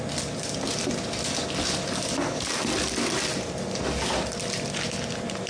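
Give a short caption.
Cardboard box and its plastic wrapping being handled while unpacking: scattered knocks and scrapes of the box flaps and lid, and crinkling rustles of the plastic bag.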